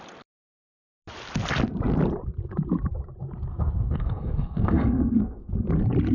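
A whitewater kayak capsizing. After a brief silent gap, a sudden splash as the camera plunges under, then dull, low churning and bubbling of river water heard with the camera submerged.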